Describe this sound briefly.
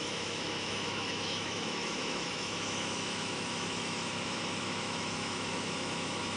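A steady engine hum.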